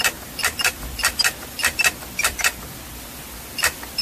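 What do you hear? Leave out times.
Small plastic mechanical toy of stacked Toy Story character heads clicking as its parts turn.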